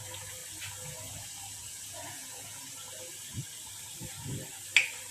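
Mathri deep-frying in hot oil in a steel kadai, a steady sizzle. A few soft knocks and one sharp click about four and a half seconds in.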